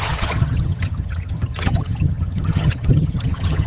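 Wind buffeting the microphone on a small outrigger boat in choppy sea, with water slapping against the hull and a few short knocks.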